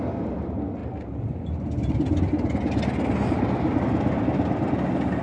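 Class 26 diesel locomotive's Sulzer six-cylinder engine running steadily as it hauls its train past.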